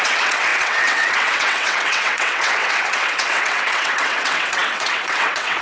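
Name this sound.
applause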